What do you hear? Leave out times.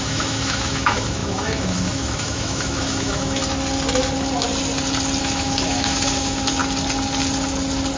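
Sirloin steak sizzling steadily as it sears in a hot frying pan over a gas burner.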